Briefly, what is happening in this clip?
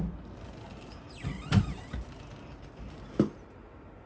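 Doors of a wooden wall cabinet being opened by hand.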